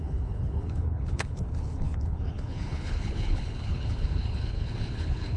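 Boat motor running steadily at low speed, with a sharp click about a second in and a faint high whine joining about halfway through.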